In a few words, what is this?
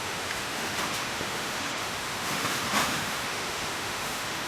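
firewood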